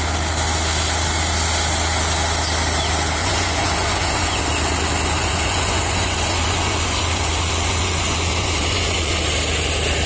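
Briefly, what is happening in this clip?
Tractor-powered wheat thresher running steadily while being fed wheat bundles: the tractor engine and the thresher's drum and blower make an even, unchanging low drone.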